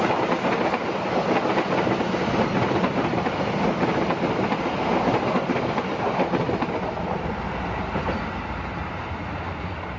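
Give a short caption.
A passenger train passing at speed.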